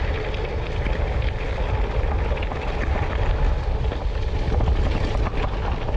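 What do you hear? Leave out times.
Steady rumble and rush of travel over a gravel road, tyre noise mixed with wind on the microphone.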